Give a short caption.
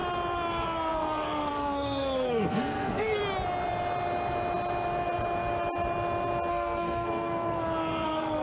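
Football radio commentator's drawn-out goal cry.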